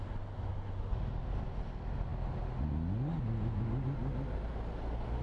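Motorcycle riding at road speed: heavy wind rush over the helmet microphone over the steady note of the Suzuki's engine, which rises and falls briefly about two and a half seconds in.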